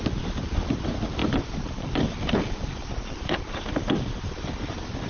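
A hand screwdriver driving a screw into a plastic kayak hull, giving a string of short sharp clicks at uneven intervals, about one every half second.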